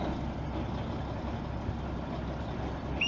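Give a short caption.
1983 Mack RS686LS dump truck's six-cylinder turbo diesel running loudly.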